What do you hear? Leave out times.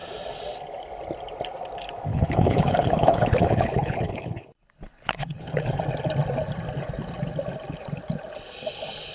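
Scuba diver breathing underwater through a regulator: a short hiss on each inhale.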